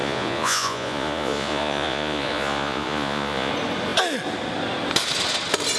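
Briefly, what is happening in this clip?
A man groaning with effort through his last reps on a cable machine.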